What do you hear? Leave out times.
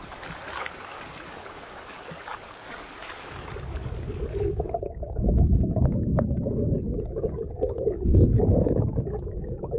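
A canoe paddled through choppy open water.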